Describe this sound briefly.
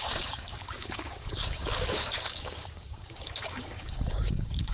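Shallow pond water splashing and trickling in irregular bursts as a person moves about in it.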